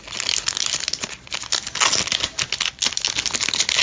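Foil wrapper of a Pokémon trading-card booster pack crinkling and tearing as it is opened by hand: a dense run of crackles that starts a moment in.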